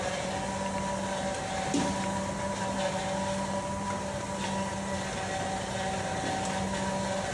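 Steady mechanical hum with a few constant tones running through it, with a sharp clink about two seconds in.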